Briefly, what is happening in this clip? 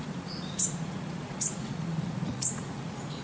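A looped recording of birds chirping: sharp high chirps and a short buzzy trill.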